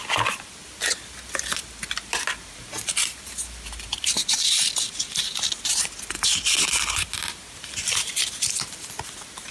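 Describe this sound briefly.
Thin white cardboard packaging and a paper instruction leaflet being handled.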